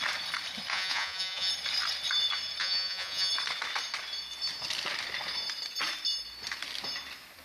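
Timberjack 450 skidder's engine running in the background while twigs and branches crack and snap in a dense, irregular series. The cracking dies away shortly before the end.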